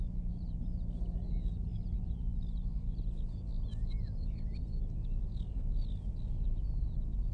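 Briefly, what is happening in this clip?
Small birds chirping and twittering in short, scattered calls over a steady low background rumble.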